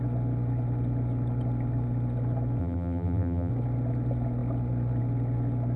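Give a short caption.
Steady low hum of an aquarium's water pump running, heard underwater through the tank water by a camera submerged in the tank, unchanging throughout.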